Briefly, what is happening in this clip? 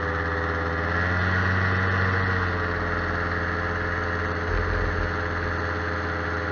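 Powered paraglider's engine throttling up in flight.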